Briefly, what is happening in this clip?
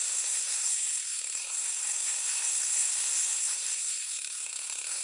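Boat trailer winch set to unwind, its pawl clicking fast and continuously over the ratchet gear as the strap is run off the spool.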